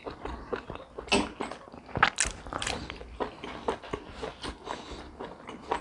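Close-up eating sounds of people chewing and biting roast chicken pulled apart by hand: irregular small crunches and mouth clicks.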